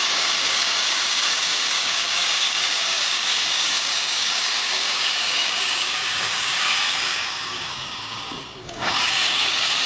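Steam locomotive venting a heavy jet of steam from low beside its drivers, a loud steady hiss. It fades about seven and a half seconds in and bursts back to full strength about a second and a half later.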